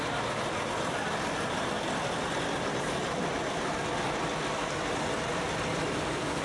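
Diesel engines of heavy trucks, a Volvo tractor unit followed by a Mercedes-Benz truck, running at low speed as they pull slowly past. The sound is a steady, even engine noise with no single event standing out.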